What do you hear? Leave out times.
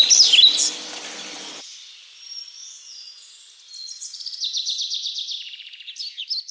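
Woodworking on birch branches: a hand saw cutting and a power drill running in short bursts, with small birds chirping in between.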